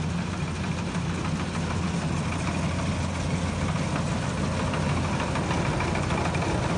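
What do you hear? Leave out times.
Kubota DC-105X crawler combine harvester running steadily while cutting and threshing rice.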